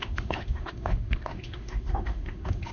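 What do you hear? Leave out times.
Nursing kittens suckling at their mother.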